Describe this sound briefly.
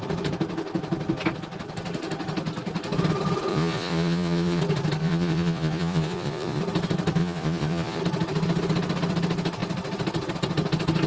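CNY E900 computerized embroidery machine stitching a test design at high speed.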